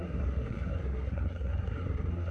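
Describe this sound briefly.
Cessna 150's four-cylinder Continental O-200 engine and propeller droning at takeoff power through the takeoff roll and lift-off, heard inside the small cabin.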